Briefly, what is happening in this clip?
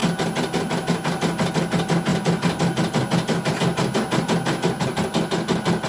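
CNY E900 computerised embroidery machine stitching a design at a steady speed.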